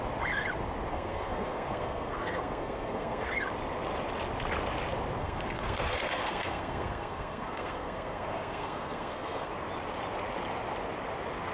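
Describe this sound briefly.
River rapids rushing steadily, with some wind on the microphone.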